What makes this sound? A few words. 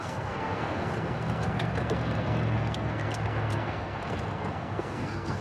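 traffic noise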